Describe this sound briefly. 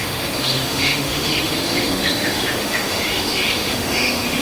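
Birds singing.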